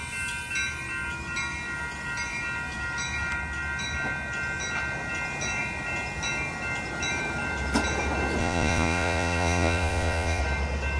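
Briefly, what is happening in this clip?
Railroad grade-crossing warning bells ringing in a steady, evenly repeating chime.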